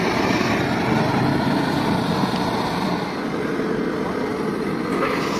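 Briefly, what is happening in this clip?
Steady rumble of passing vehicle traffic.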